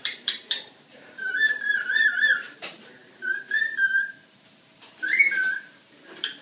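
Cockatiel whistling a warbling tune in three short phrases, with runs of quick sharp chirps at the start and near the end.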